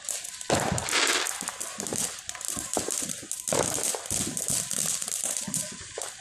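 Ground fountain firework spraying sparks: a rushing hiss that starts suddenly about half a second in, over dense rapid crackling and popping.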